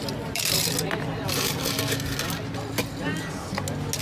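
Ice cubes tipped from a metal scoop into a cocktail glass, clattering in several short, sharp bursts.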